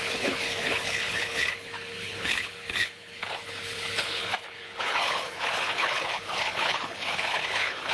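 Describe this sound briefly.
Numatic Henry canister vacuum cleaner running with a steady motor whine, its floor tool pushed over a concrete patio with many small scrapes and clicks as it picks up grit.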